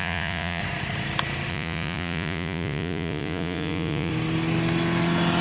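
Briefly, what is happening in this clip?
Yamaha DT 125 single-cylinder two-stroke motorcycle engine revving up and falling off as the bike rides past, in several swells.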